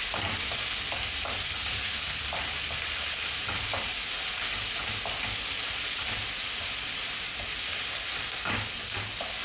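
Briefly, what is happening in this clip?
Onions, green chilies and whole spices frying in mustard oil in a pan.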